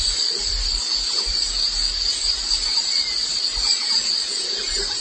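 A steady, high-pitched insect trill over a faint low rumble.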